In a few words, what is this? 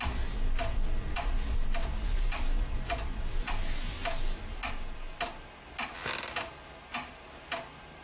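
clock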